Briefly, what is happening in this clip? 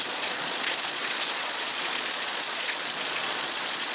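Heavy rain pouring steadily in a thunderstorm.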